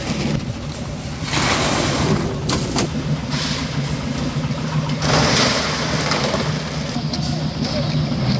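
An engine running steadily on a concrete-pouring site, with two rushes of gritty noise, about one and a half seconds in and again about five and a half seconds in, the second as wet concrete slides out of a hoist bucket into wheelbarrows.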